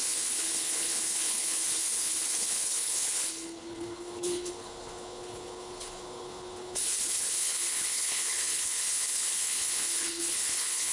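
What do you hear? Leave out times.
Graco HVLP 9.5 turbine sprayer running with a steady hum while the spray gun is triggered, giving a loud even hiss of air and paint.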